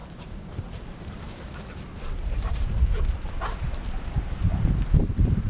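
A dog gives a short, high yelp a little after three and a half seconds in. Under it, a low rumble of wind on the microphone grows louder partway through, with small scattered clicks.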